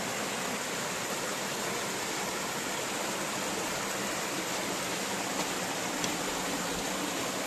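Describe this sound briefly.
A small woodland waterfall and stream rushing steadily over rocks into a pool.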